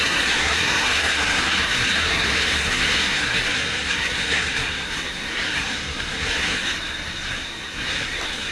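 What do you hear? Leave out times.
Small motorcycle's engine running under way.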